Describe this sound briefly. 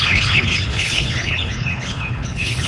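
Many birds chirping and twittering together in a dense, continuous chorus over a steady low rumble.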